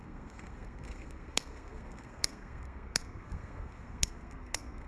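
Footsteps on a pavement: sharp heel clicks at a walking pace, roughly one every 0.7 seconds from about one and a half seconds in, over a low steady outdoor rumble.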